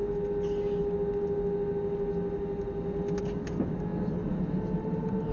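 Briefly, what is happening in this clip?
Airbus A320 jet engines heard from inside the cabin while taxiing.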